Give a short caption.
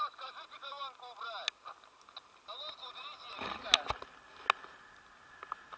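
Muffled voices in short bursts with scattered sharp clicks and knocks.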